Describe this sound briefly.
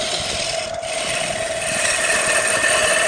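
Wood lathe spinning a wooden blank with a steady hum while a hand-held turning tool cuts into the wood with a rough, rasping scrape.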